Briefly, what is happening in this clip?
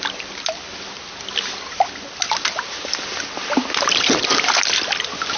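Hooked brown trout splashing at the surface of a shallow stream as it is reeled in, over trickling water, with scattered sharp clicks.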